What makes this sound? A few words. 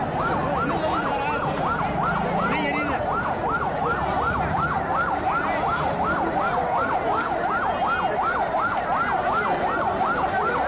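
siren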